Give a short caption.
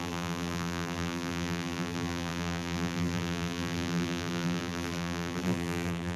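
Heavy rain mixed with hail pouring down on a street and pavement: a steady, dense hiss.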